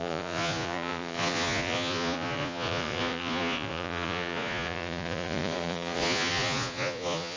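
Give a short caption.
Classic racing motorcycles accelerating hard past on the circuit, their engines revving up in pitch over and over as they run through the gears, with brief drops between the rises.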